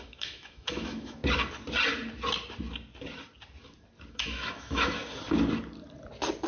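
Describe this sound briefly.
Close mouth sounds of eating with the fingers: irregular wet chewing, lip smacks and sucking noises, separated by short pauses.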